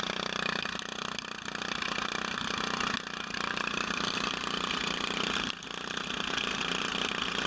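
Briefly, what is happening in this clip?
Several riding lawn mower engines running together, the nearest one loud and close. The engine sound changes suddenly a few times.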